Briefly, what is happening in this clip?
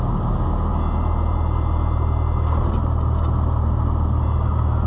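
Cessna 172's piston engine and propeller heard in the cockpit, running at low power during the landing roll.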